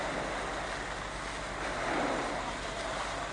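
Steady rushing outdoor noise from the field recording, with no distinct events, cutting off at the very end.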